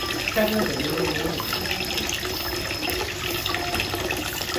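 Water running steadily down a metal trough, a continuous trickling wash.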